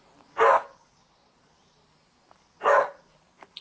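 A dog barking twice, two short barks about two seconds apart.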